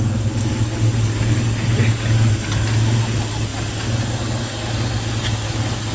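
Car engine running steadily as the car creeps along, an even low hum with faint road noise.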